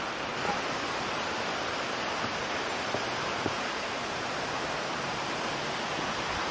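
Steady rushing roar of a waterfall, with a couple of faint clicks a little past three seconds in.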